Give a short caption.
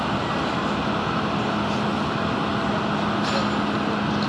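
Steady din of city traffic and construction machinery with a low hum.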